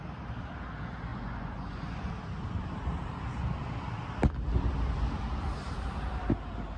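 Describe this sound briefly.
Aerial fireworks shells bursting over a harbour: a steady low rumble for most of the time.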